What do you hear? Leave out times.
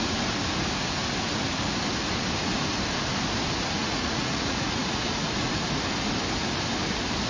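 Floodwater from heavy rain pouring over a concrete weir and churning through rapids in a swollen canal: a loud, steady rush of white water that does not let up.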